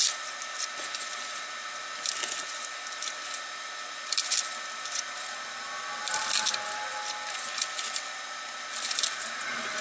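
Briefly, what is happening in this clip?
Kraft cardstock and paper being handled, folded and pressed together, with irregular short rustles and crinkles, including backing liner being peeled off double-sided score tape.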